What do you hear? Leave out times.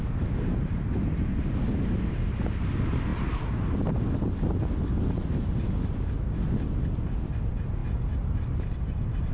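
Heavy wind buffeting on the camera microphone of a speed e-bike riding at about 30 km/h into a hard wind.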